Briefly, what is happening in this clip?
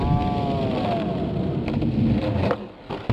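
Skateboard wheels rolling over a concrete skatepark with a steady rumble, broken by many sharp clacks of the board popping and landing tricks.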